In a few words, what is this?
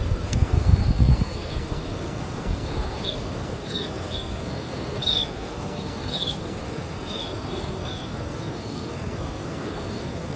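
insects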